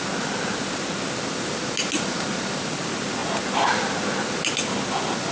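A handful of short, sharp computer mouse clicks, several in quick pairs, spaced a second or two apart over near silence.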